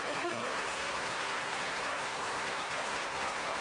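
Audience applauding steadily in a conference room, with a voice heard briefly near the start.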